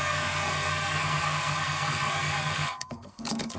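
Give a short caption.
Chinese mini lathe running with its chuck spinning during a facing cut: a steady whine of motor and gears.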